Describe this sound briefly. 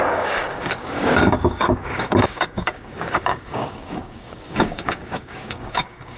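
Light clicks and metallic clinks of bolts and washers being fitted through a molded plastic tractor canopy, with short quiet gaps between them.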